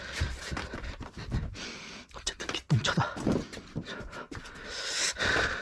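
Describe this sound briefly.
Irregular knocks and clatter of hand work on a sink cabinet, with short hissing rustles in between.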